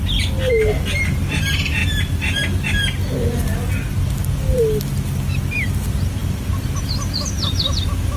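Birds calling over a steady low hum: a low, falling coo comes about every four seconds, with bursts of high chirps in the first three seconds and again around seven to eight seconds in.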